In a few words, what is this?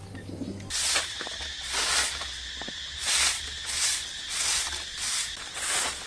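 broom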